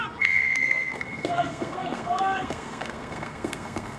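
Referee's whistle: one loud, steady blast about half a second in, lasting under a second, stopping play at a ruck. Players' shouts follow.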